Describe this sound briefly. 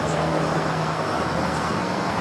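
Steady wind noise with a low hum beneath it and a few faint, short, high bird chirps.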